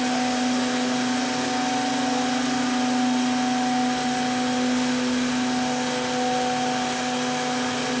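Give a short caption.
Zhan Fei SDC-1500 CNC mortising machine running, its router spindles giving a steady whine over a noisy hiss as they cut mortises in wooden chair rails.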